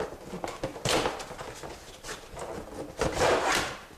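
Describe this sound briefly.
Handling noises: an irregular run of knocks, scrapes and rustles as objects are picked up and set down.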